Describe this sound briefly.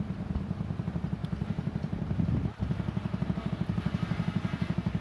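Engine of a vintage fire engine running as the truck drives slowly past, a steady low rhythmic beat.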